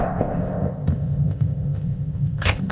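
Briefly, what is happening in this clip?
Gunshots.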